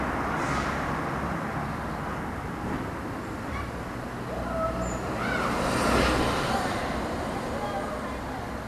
Novara, Italy - playing chidren
children playing in a closeby schoolyard.